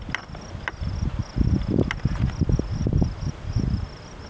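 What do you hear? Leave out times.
Insects trilling steadily in a fast, even pulse, over gusts of wind buffeting the microphone in low rumbles.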